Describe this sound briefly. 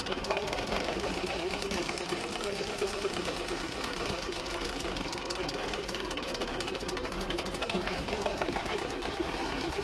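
Old two-cylinder diesel engine of a homemade displacement boat, running steadily with an even, rapid beat.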